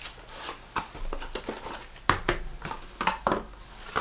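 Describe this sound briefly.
Trading cards and cardboard card boxes being handled: cards rubbing and sliding against each other, with scattered light taps and rustles.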